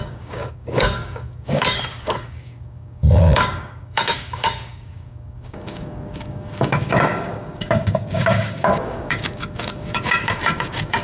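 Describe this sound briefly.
Scraping and rasping strokes of a hand tool worked against a hard surface.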